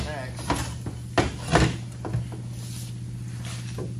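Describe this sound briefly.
A 6L90E automatic transmission's aluminium case being turned over on a steel workbench.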